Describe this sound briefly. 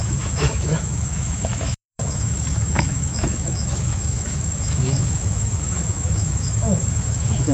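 Insects trilling in one steady high tone over a low, steady outdoor rumble, with a few faint short chirps.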